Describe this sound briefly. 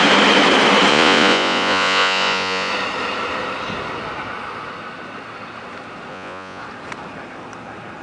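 JR 209 series 0 electric commuter train running through a station without stopping. A few sharp clicks of the wheels over rail joints are heard as it approaches.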